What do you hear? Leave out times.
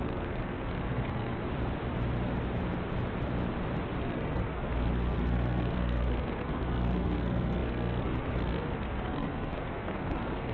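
5-inch FPV racing quadcopter in flight.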